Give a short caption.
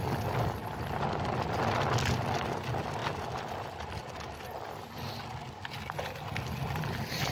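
Road bike being ridden on asphalt.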